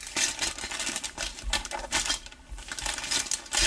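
Clear plastic bags crinkling and hard plastic model-kit sprues clicking against each other as they are handled, with one sharper knock near the end.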